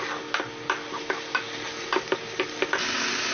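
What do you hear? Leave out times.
Chicken and vegetables sizzling in a nonstick frying pan as they are stir-fried, with a steady frying hiss and many short clicks and scrapes of the spatula against the pan.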